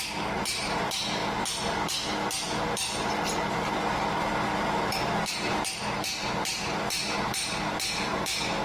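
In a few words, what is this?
hammer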